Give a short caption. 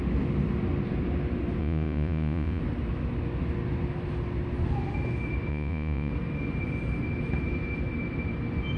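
Tokyo Metro Namboku Line subway train heard from inside the car as it pulls into the terminal platform.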